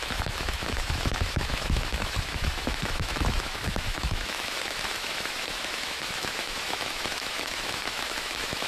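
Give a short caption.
Rain falling on a tarp shelter overhead, heard from underneath: a steady hiss with many separate drops striking the tarp at irregular intervals.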